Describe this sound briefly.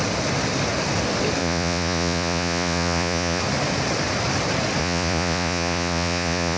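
Swollen, muddy floodwater rushing over a rocky waterfall and churning through rapids, a steady, loud rush of water.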